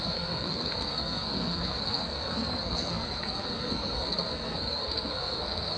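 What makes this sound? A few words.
cricket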